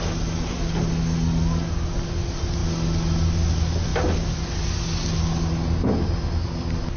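Pompano fillets sizzling on a hot gas grill grate over a steady low hum. There is a light knock about four seconds in, and near the end a louder bang as the grill lid is shut.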